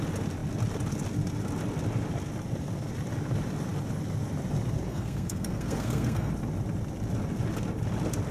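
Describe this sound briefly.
Steady rumble of a car driving through heavy rain, heard from inside the cabin, with rain and wind noise on the windshield.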